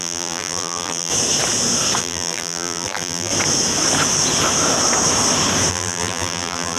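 A steady, high-pitched drone of insects, with footsteps tapping on a concrete path about twice a second and one sharper tap about three seconds in.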